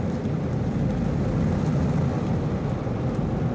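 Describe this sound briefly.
Automatic brush car wash heard from inside the car: brushes, water spray and wash machinery over a steady faint hum.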